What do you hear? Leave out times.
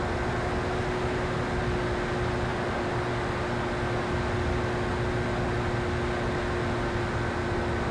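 RC model plane's propeller and motor running steadily in flight, heard from an onboard camera, with rushing airflow over the microphone.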